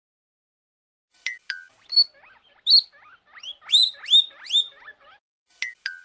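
Guinea pig wheeking: a run of short rising squeals, about three a second, lasting some three seconds. It is the begging-for-food call of a hungry guinea pig. A pair of quick falling blips comes before and after the squeals, and a short burst of noise comes near the end.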